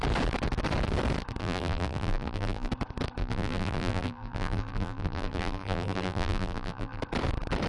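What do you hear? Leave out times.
Massey Ferguson tractor engine running as the tractor drives over a rough track, very loud and distorted on the microphone, with choppy dips.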